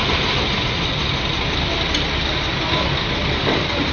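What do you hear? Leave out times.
Heavy machinery engine running steadily at low revs, a constant hum under an even hiss.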